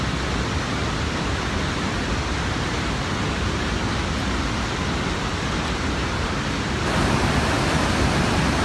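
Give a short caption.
Steady rushing noise spread evenly from low to high pitch, with no speech heard.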